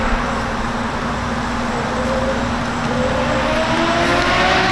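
A motor engine droning, slowly rising in pitch and growing louder toward the end, like a vehicle speeding up or coming closer.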